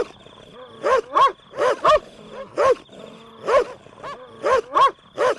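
A dog barking repeatedly, about a dozen short, sharp barks, often in quick pairs, around two a second.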